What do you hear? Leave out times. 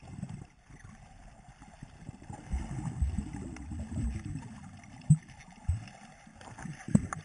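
Water heard underwater: muffled gurgling, bubbling and sloshing from swimmers moving around, in uneven low surges.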